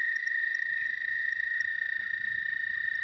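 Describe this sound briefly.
Male toads giving their spring mating trills.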